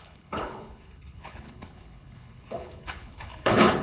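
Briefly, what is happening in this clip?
Steel tractor-trolley tailgate being lifted shut and latched by hand: a series of sharp metal clanks and knocks at irregular intervals.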